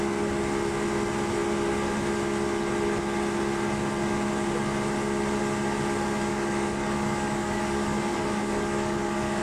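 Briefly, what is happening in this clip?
Speedboat engine running at a steady speed while towing, a constant drone over the rush of the churning wake.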